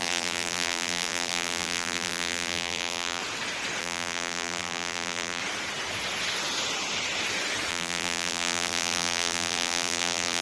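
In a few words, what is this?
rushing water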